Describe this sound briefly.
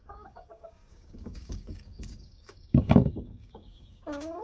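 A domestic hen clucking close by.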